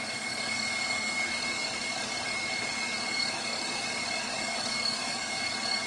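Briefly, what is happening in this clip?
KitchenAid Professional HD stand mixer running steadily, driving the pasta press attachment as it extrudes spaghetti, with a steady high whine over the motor noise.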